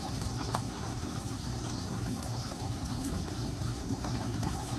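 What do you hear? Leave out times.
Water trickling and splashing steadily as it pours from the spout of a cascading-jug garden fountain into the pot below.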